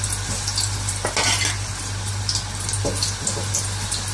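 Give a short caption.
Batter-coated mushroom pieces for Mushroom 65 sizzling and crackling in hot oil in a nonstick wok as more pieces are dropped in. Scattered sharp knocks.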